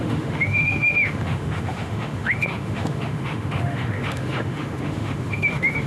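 Large black dog panting, with three brief high-pitched squeaks about a second in, two and a half seconds in and near the end.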